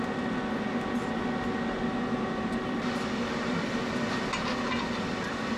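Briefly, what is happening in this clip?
MIG welder running steadily with a hum and crackling hiss, welding a rod onto a broken stud in an oil pan so the stud can be extracted.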